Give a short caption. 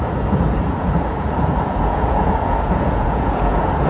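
Electric commuter train running, heard from inside the front car: a steady rumble of wheels on the rails.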